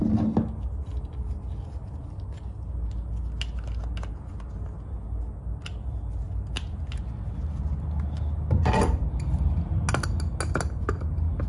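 Plastic carbonation caps being screwed by hand onto a plastic fermenter lid over thread tape: scattered light clicks and taps of plastic, with a denser run of sharper clicks about eight and a half to ten and a half seconds in as a metal adjustable spanner goes onto a cap.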